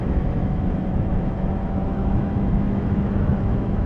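Suzuki GSX-R600 sportbike's four-cylinder engine running at a steady cruising speed, one even drone, under heavy wind rush on the microphone.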